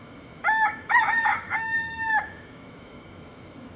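A rooster crowing once: two short notes, then a long held final note that cuts off about two and a half seconds in.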